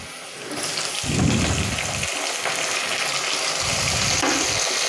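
Onions and green chillies frying in hot oil and ghee in an aluminium pressure cooker. The sizzle picks up about a second in as chopped tomatoes go into the pan, with a metal spatula stirring and one sharp knock against the pot a little after four seconds.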